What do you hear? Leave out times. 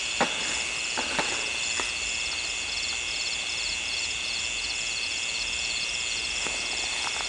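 A night insect chorus.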